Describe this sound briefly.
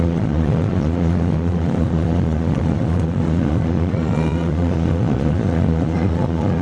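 Airbus A319 cabin noise in flight: a steady, loud rush of the jet engines and airflow, with a thin steady hum over it.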